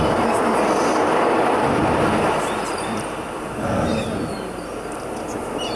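A rushing noise with no clear pitch that swells to a peak about one and a half seconds in and eases off, then swells a little again about three and a half seconds in.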